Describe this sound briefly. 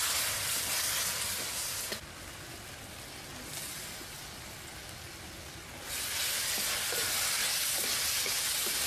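Beef and broccoli sizzling in a steel wok while a metal ladle stirs and scrapes against the wok, with small clinks.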